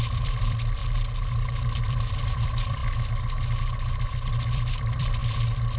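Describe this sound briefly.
Light aircraft's piston engine running at a steady idle, an even low rumble that holds level throughout with no revving.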